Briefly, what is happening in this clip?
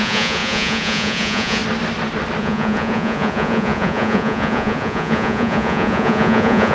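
Triple-headed JNR steam locomotives working a freight train, with a continuous rush of steam and exhaust hiss.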